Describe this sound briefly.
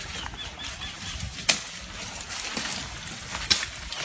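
Footsteps crunching through dry leaves and brush.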